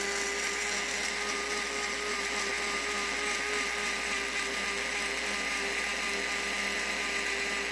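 Electric blade coffee grinder running at full speed, grinding dried mushrooms to powder: a steady motor whine of one even pitch over a hiss.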